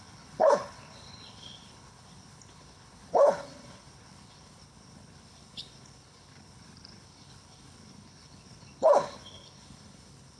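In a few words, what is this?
dog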